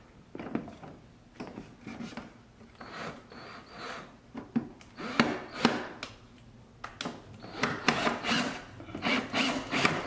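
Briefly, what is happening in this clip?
Plastic wheel air dam panel scraping and rubbing against a car's underbody as it is pushed into place, with scattered knocks.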